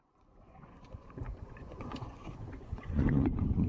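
Underwater rushing and rumbling of water moving past the camera as a spearfisher swims after a shot fish, with faint ticks. It builds over the first second and is loudest near the end.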